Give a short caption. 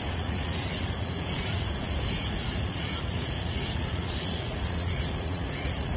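A steady high hiss of outdoor background noise.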